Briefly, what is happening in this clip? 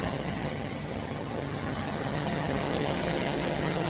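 Small surf waves breaking and washing in over the shallows.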